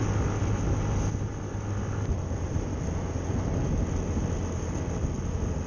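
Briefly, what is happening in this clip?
Yamaha motor scooter's engine running under way, with wind and road noise over the microphone.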